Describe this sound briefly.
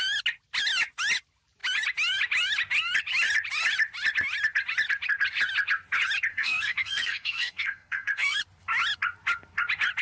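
Yellow-vented bulbuls chattering with many overlapping bubbly calls, a noisy lure recording for attracting the birds.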